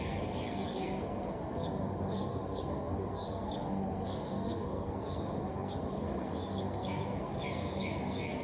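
Small birds chirping in many short, falling notes, over a steady low hum.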